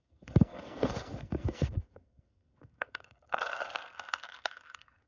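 A hand rummaging in a zip-lock plastic bag of plastic pony beads, the bag crinkling and the beads clattering, then beads dropped into a cardboard box. It comes in two bursts of rattling clicks, one about half a second in and one about three and a half seconds in.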